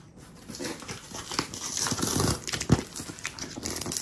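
A shipping package being opened by hand: irregular crinkling and tearing of packaging, busiest in the middle, with a sharp knock about three seconds in.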